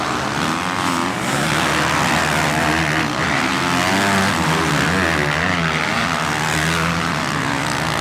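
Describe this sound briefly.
Several motocross bikes racing, their engines revving up and down as they pass one after another.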